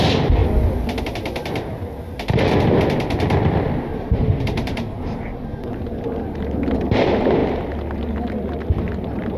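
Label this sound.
gunfire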